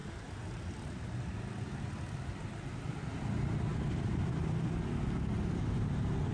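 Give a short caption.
City street traffic of cars and motorbikes.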